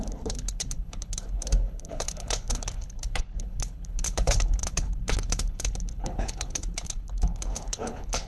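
Firewood burning in the open firebox of a brick stove, crackling and popping in dense, irregular snaps.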